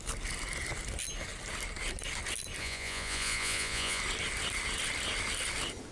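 Spinning reel being cranked, its gears and rotor giving a steady ticking whir for about six seconds. Then insects chirp in fast, even pulses.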